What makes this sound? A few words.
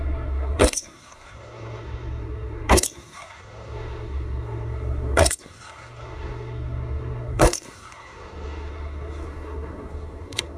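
pistol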